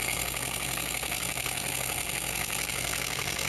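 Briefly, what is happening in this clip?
GAGE TVR1A twin-cylinder model steam engine running steadily on compressed air during its break-in run. It makes a fast, even stream of exhaust beats with light mechanical clatter.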